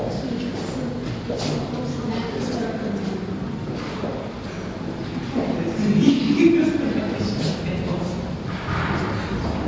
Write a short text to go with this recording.
Friedrich-Krause-Ufer, Berlin - Ausländerbehörde (aliens registration office) corridor ambience. [I used an MD recorder with binaural microphones Soundman OKM II AVPOP A3]